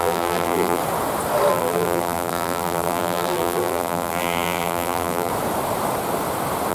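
Red deer stag in the rut giving three short, faint grunting calls about a half, one and a half and three and a half seconds in, over a steady background hiss.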